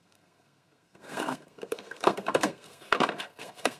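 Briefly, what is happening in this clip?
A cardboard parcel being cut and torn open: a utility knife slices the packing tape.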